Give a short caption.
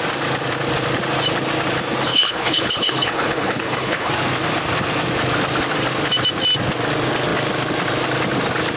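A driven horse's hooves clip-clopping along with the steady hum of a running motor vehicle, loud and noisy throughout.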